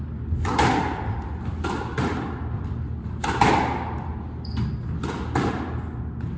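Squash rally: sharp hits of racket on ball and ball against the court walls, often in quick pairs, every second or two, echoing in the enclosed court.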